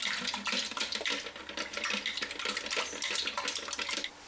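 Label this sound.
developing tank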